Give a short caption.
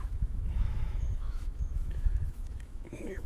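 A hooked bass splashing at the water's surface as it is reeled to the bank, over a steady rumble of wind on the microphone, with some low muttering later on.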